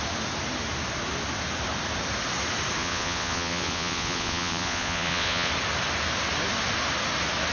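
Tiered waterfall, white water cascading over stepped rock ledges in a steady, unbroken rush.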